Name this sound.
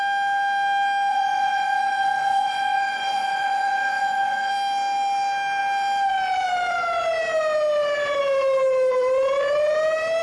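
siren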